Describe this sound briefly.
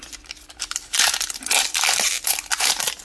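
Foil wrapper of a Magic: The Gathering collector booster pack being torn open and crinkled by hand.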